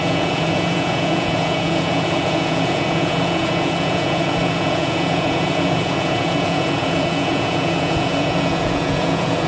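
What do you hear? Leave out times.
CNC milling machine spindle running steadily while a small cutter mills a thin aluminium plate: a continuous machine whine made of several steady tones.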